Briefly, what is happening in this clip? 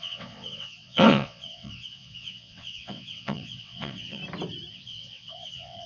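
Outdoor chorus of birds and insects.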